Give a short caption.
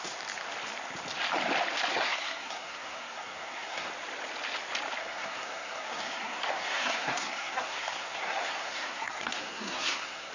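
Shallow water running over rocks, a steady rushing.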